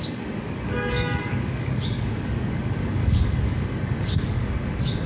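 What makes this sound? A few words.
bird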